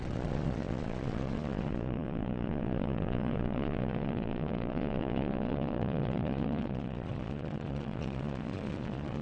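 Delta IV Heavy rocket's three RS-68 engines at full thrust just after liftoff: a loud, steady, deep rumble that eases slightly about six and a half seconds in.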